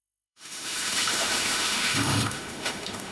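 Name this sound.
water tap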